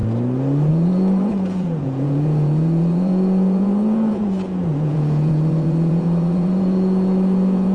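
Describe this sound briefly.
Turbocharged car engine heard from inside the cabin, accelerating hard through the gears.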